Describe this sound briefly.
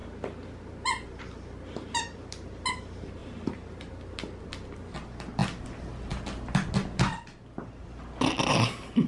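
Large pit bull chewing a plush stuffed chicken toy.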